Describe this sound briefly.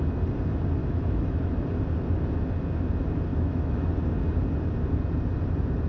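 Toyota Coaster bus under way: a steady engine drone with road noise.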